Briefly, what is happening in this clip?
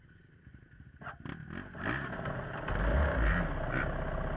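Dirt bike engine.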